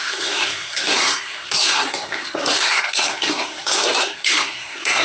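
Metal spatula scraping and turning whole crabs in a wok, the hard shells knocking against the pan in repeated, irregular strokes.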